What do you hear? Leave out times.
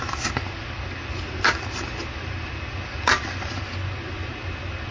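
Cardboard trading cards snapping against one another as they are flipped off the stack one at a time.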